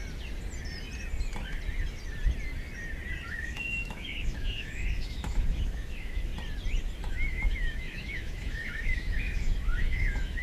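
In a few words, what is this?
bird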